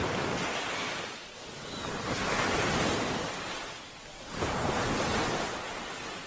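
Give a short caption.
Ocean surf breaking on a shore.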